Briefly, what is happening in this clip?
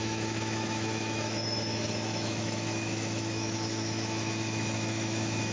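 Yuan Lung YL-15302-R+B CNC wood router running, a loud, even machine noise with several steady tones held throughout.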